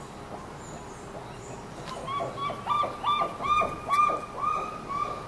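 Great curassow calling: a quick series of about ten short whistled notes, each falling at the end, starting about one and a half seconds in.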